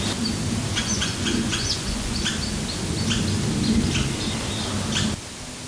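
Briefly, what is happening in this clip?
Small birds chirping again and again in short calls over a low, steady background rumble.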